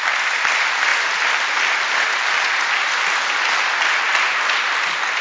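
Audience applauding, holding steady and starting to die away near the end.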